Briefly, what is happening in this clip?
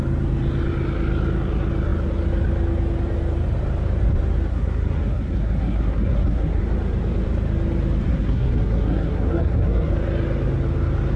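Diesel locomotives of an approaching freight train working under power: a steady low engine drone that grows louder.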